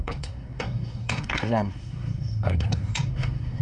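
Steel box wrench clinking against a small motorcycle engine's tappet cover as it is fitted and worked on the 17 mm cap: several sharp, separate metallic clinks.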